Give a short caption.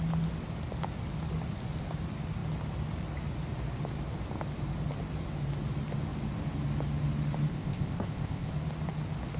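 Heavy rain falling on palm fronds and leaves: a steady hiss with many scattered drop taps.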